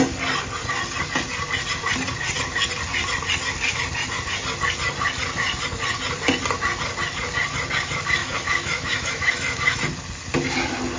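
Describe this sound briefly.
Flat metal spatula scraping and knocking around a dark frying pan while thick paneer gravy sizzles and bubbles on the gas flame. The scraping comes in quick runs of strokes over a steady sizzle.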